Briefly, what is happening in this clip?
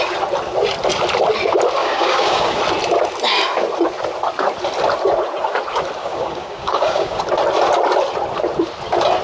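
Water splashing and slapping irregularly against a boat's hull.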